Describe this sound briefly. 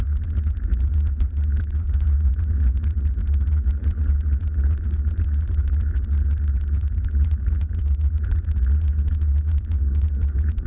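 Cozy Mk4 canard aircraft's rear-mounted pusher engine heard from inside the cockpit during the landing rollout and taxi, over a deep steady rumble.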